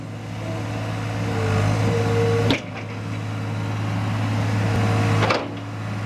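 John Deere 250 skid steer loader's diesel engine running steadily with a strong low hum as the machine drives and begins lifting its bucket, its level building gradually. Sharp knocks about two and a half and five and a half seconds in, each followed by a brief dip in level.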